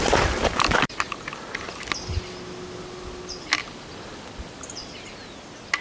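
Footsteps and brush scraping on a narrow dirt trail for about the first second, stopping abruptly. Then quiet outdoors, with a few faint, short, high falling chirps and two sharp clicks.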